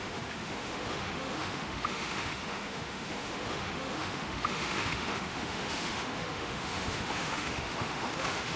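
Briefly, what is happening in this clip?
Steady outdoor wind and water noise: wind buffeting the microphone and small waves washing on the river shore.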